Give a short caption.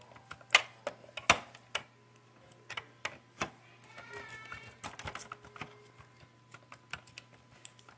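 Irregular clicks and taps of a hand screwdriver working screws into the plastic housing of an incubator, over a low steady hum.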